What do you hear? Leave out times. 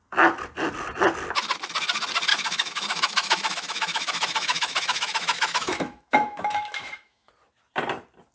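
Folding camping saw cutting through a 1x2 wooden board.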